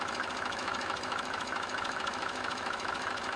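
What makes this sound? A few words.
diesel engine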